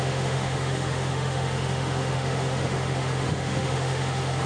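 The crane's engine runs steadily at a constant speed, giving a low, even hum. A single light knock comes about three and a half seconds in.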